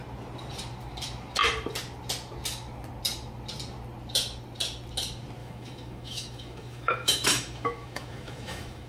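A utensil clinking and scraping against a bowl while pudding and whipped cream are spooned into layers: a string of light clicks, a sharp clink about one and a half seconds in, and a quick cluster of louder clinks about six and a half seconds in.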